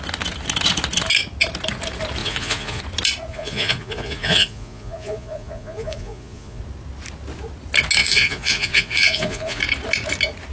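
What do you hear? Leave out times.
Metal parts of a moped engine being handled and taken apart by hand: scattered clicks and knocks, with a few short bursts of rattling clinks as the cylinder and head are worked loose from the crankcase.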